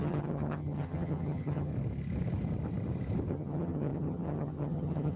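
Steady engine and wind noise of a road vehicle on the move, heard from on board.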